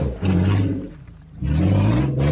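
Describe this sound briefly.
Off-road 4x4's engine revving hard in two long spells under load, its pitch climbing and falling.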